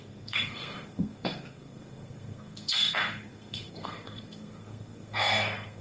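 A person's short breathy huffs and sighs of exasperation: several faint ones and one sharper huff about three seconds in.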